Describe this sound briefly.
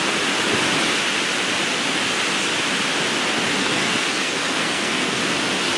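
Ocean surf breaking on a beach: a steady rushing wash of waves with only small swells in level.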